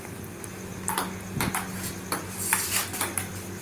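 Table tennis ball clicking off the bats and the table top during a rally: a handful of sharp ticks from about a second in, spaced roughly half a second apart, over a low steady hum.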